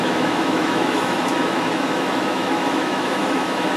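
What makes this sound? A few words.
electric guitar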